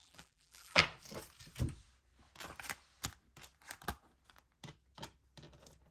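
Tarot cards being handled on a table: picked up, slid and laid down, with irregular light clicks and taps. The loudest snap comes about half a second in.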